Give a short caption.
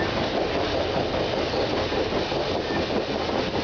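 Alaska Railroad passenger train running along the track, heard from aboard: a steady noise of wheels on rail as the train rounds a curve.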